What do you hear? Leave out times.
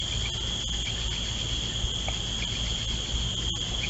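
Steady chorus of night-singing insects: a continuous high-pitched trill with no break, over a faint low rumble.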